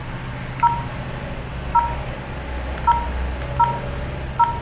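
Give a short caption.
Nokia 3806 keypad tones: a short, identical beep for each key press while the menus are navigated.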